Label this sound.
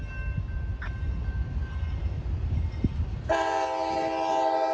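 train horn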